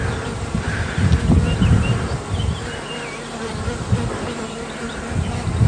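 A steady faint buzzing hum with irregular low rumbling underneath, and a few faint high chirps about two to three seconds in.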